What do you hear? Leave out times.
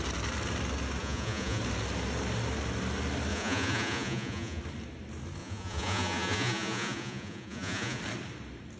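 Monster truck engine revving hard, rising and falling in repeated surges of throttle as the truck drives and jumps on the dirt.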